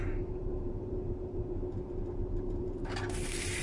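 Fermented rice and urad dal batter ladled into a hot oiled frying pan, setting off a sudden sizzle about three seconds in that keeps going. Before it there is only a faint steady hum.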